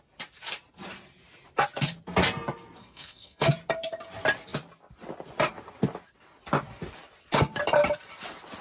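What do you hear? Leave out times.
Hatchet splitting kindling on a wooden chopping block, with split sticks of dry wood clacking together as they are gathered and dropped into a wood stove. The knocks are sharp and irregular, some coming in quick runs.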